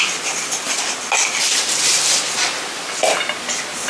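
Parts of a CD/DVD storage rack knocking and clinking together as they are handled during assembly: three sharp clinks, the last with a short ring.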